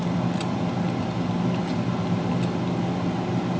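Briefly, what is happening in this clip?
Cashews set down by hand into a cast-iron skillet, each landing with a sharp click and a short metallic ring, about half a dozen times. Under them runs a steady mechanical hum, like a kitchen appliance fan.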